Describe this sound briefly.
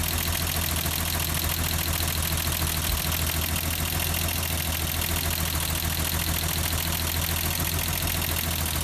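1989 BMW 325i's M20B25 2.5-litre inline-six engine running steadily at idle.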